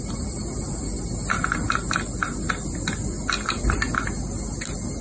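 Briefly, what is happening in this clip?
Zebra finch pecking at a clear plastic foraging box, its beak tapping on the plastic in light ticks.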